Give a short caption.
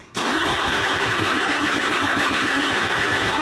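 Piaggio SKR 125 scooter's electric starter cranking the engine, which turns over steadily without firing.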